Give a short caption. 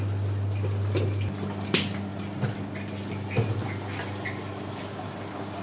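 Clay kulhad cups and tools being handled, making scattered sharp clinks and knocks against a steady low electric hum from the workshop machinery.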